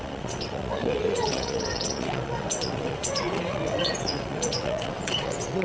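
European goldfinch singing: a run of quick, high twittering chirps with a short buzzy trill about one and a half seconds in.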